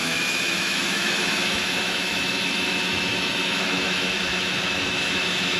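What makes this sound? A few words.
RC helicopter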